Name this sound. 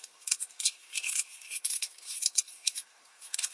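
vacuum disassembly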